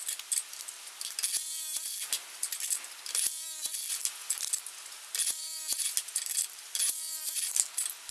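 Makita 18 V cordless impact wrench run in short bursts about every two seconds (four times), driving the drawbolt of a dimple die through a steel strip. Between bursts there is metallic clinking of the die and strip being handled.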